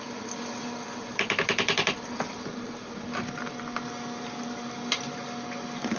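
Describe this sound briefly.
Top-loading washing machine running, a steady hum with water noise.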